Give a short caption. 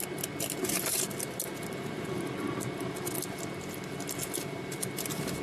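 Cream cheese frosting being spread over a rolled-out pumpkin cake.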